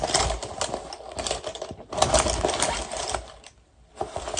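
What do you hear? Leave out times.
Makeup products and their packaging being handled: irregular rustling with quick clusters of small clicks and taps, in bursts with short pauses between them.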